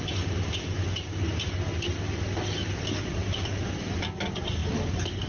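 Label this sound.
wok stirring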